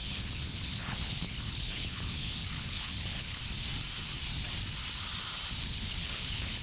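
Sandblasting nozzle blasting abrasive against the steel tub of a tipper lorry, stripping rust and paint back to bare steel: a steady, loud hiss with a low rumble underneath.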